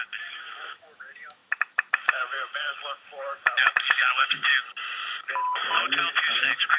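Radio chatter of a US Army Apache helicopter crew: men's voices over a military radio link, thin and tinny, reporting individuals with weapons and AK-47s. Sharp clicks break in a few times around one and a half to three and a half seconds in, and a short steady beep sounds about five and a half seconds in.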